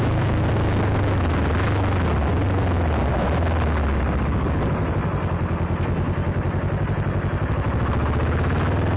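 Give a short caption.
Kawasaki Versys 650's parallel-twin engine on the move.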